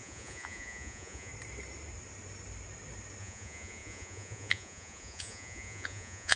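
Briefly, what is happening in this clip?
Insects chirring steadily in a high, constant chorus, with a few sharp clicks or knocks over it.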